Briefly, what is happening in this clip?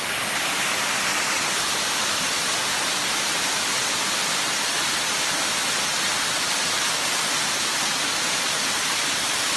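A waterfall cascading over rock: a steady rush of falling water.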